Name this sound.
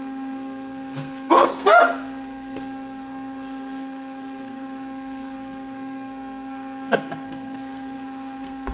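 welder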